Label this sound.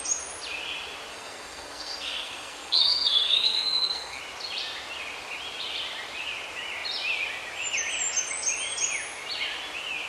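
bird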